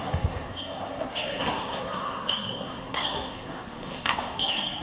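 Badminton rally sounds: sharp racket-on-shuttlecock hits a second or so apart, with short high sneaker squeaks on the sports hall floor between them.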